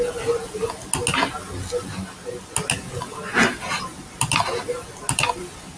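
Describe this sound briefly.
Computer mouse button clicks.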